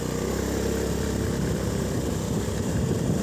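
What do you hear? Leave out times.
Motorcycle engine running while riding at low speed.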